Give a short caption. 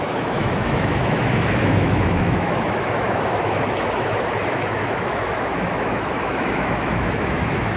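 Steady road traffic noise: a low rumble under a wide hiss, with no single event standing out.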